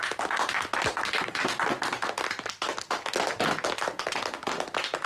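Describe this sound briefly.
Small audience applauding, a dense patter of claps that starts as the comedian comes through the curtain and cuts off suddenly. Fainter, sparser crackling comes before it.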